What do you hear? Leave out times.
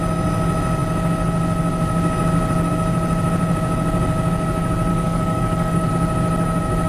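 Helicopter in flight, heard from on board: a steady, unchanging engine and rotor drone, with a few held tones over a rushing noise.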